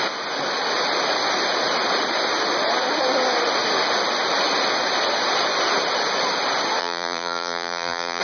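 Waterfall and whitewater creek rushing steadily.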